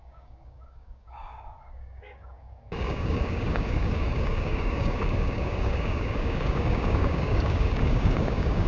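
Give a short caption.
Wind buffeting an action camera's microphone while riding a bicycle, with road noise.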